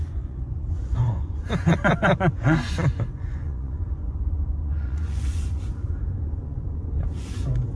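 Steady low road and tyre rumble inside the cabin of a 2021 Mercedes S-Class moving at motorway speed. A short burst of voice comes about one and a half seconds in.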